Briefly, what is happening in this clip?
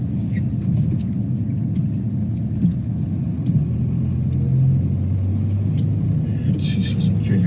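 Car engine and road noise heard from inside the cabin while driving slowly: a steady low rumble.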